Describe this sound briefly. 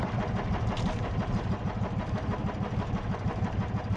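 A small boat engine idling steadily, with a fast, even pulse.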